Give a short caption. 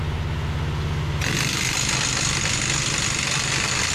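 Air compressor running steadily.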